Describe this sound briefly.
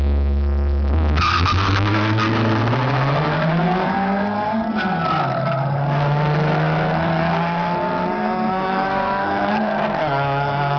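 Two Honda four-cylinder cars, a Civic and a Prelude, held at steady revs on the line.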